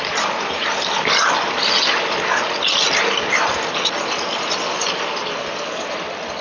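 Diced chicken and vegetables sizzling in a hot wok while a wooden spatula stirs and scrapes them, with several louder scraping strokes in the middle. Near the end a bowl of sauce is poured in.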